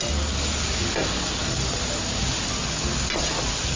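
Liver, onions and bell peppers sizzling in a hot pan as they are stirred, with a few knocks of the utensils against the pan, the loudest about three seconds in.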